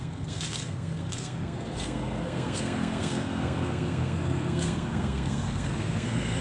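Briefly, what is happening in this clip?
A Shih Tzu and a Corgi play-fighting.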